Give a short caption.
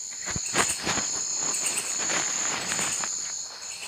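Crickets chirping steadily in the background in a high, pulsing trill.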